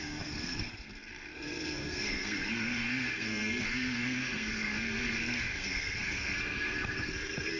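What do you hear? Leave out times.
Racing motorcycles on a motocross track, their engines revving up and falling back again and again as the riders work the throttle, with more than one bike heard at once.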